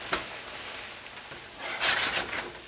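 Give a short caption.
Spaghetti and spinach sizzling in a nonstick skillet as they are tossed with tongs.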